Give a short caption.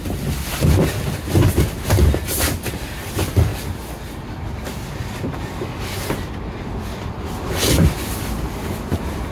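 Two grapplers scrambling on vinyl-covered foam mats.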